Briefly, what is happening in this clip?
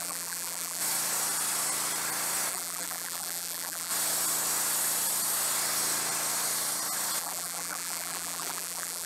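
Wood-Mizer LT15 Go band sawmill running steadily with its blade turning while milling a pine log.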